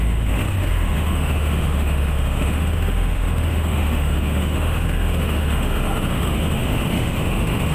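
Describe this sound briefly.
Cabin noise inside an Orion V CNG transit bus, with its Detroit Diesel Series 50G natural-gas engine running.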